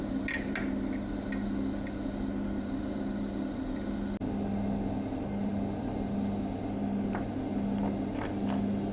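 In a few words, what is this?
power tool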